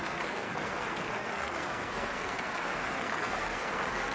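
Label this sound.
applause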